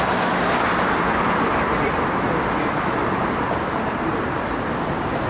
City ambient 02
ambience, Budapest, street